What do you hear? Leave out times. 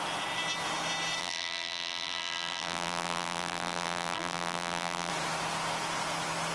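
Five-axis CNC router spindle running at speed with a steady high whine, its bit cutting into wood with a hiss.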